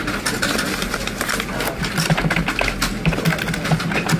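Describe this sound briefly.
Computer keyboard keys clicking in quick, irregular runs: data being typed in from handwritten paper slips.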